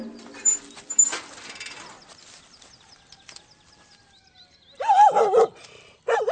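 Dog barking in two bursts of quick barks, the first about four and a half seconds in and the second a moment later, running on past the end.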